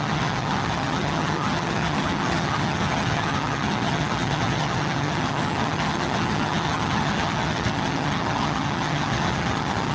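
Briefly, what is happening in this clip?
Steady outdoor background noise, an even low rumble and hiss with no distinct events.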